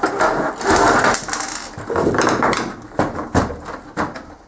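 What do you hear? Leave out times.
Plastic side cover of an HP LaserJet 6P printer being worked loose and cracked open by hand: an irregular string of plastic clicks, snaps and scrapes.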